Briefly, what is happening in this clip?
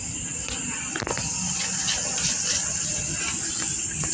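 Steady high-pitched insect drone with a low background hum and a few sharp clicks.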